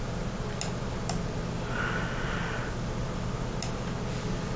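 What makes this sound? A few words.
computer keyboard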